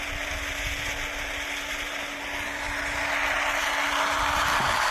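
Small electric surface pump running steadily, drawing water from a shallow Abyssinian well, with a constant hum. The running noise grows louder over the last couple of seconds.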